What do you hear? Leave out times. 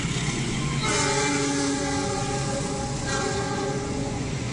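CC 206 diesel-electric locomotive passing at the head of a passenger train, its engine running loudly.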